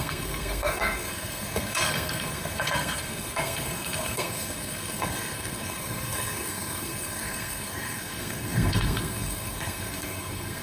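Shredded cabbage being tipped and scraped off a steel plate into a pot of hot oil and butter, which sizzles steadily. A series of sharp clicks and scrapes of a spoon against the metal plate comes in the first half, and a duller knock about two-thirds through.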